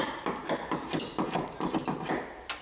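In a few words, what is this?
hammering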